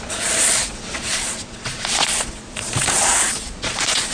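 Hands rubbing and smoothing a glued sheet of brown paper bag flat onto drawing paper: a series of soft, hissy paper swishes, with a few light crinkles near the end.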